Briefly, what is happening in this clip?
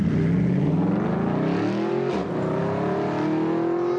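Mercedes-Benz SLS AMG's 6.2-litre V8 through an Akrapovic exhaust.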